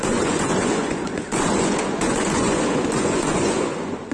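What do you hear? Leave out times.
Aerial fireworks bursting overhead: a string of sharp, loud bangs with rapid crackling between them.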